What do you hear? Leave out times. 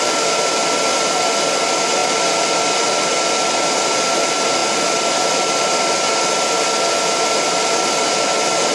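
Degritter ultrasonic record cleaning machine in its drying cycle, its fans blowing air over the record at their maximum setting: a loud, steady rush of air with a steady high whine on top, about 70 dB, the loudest stage of the machine's cycle.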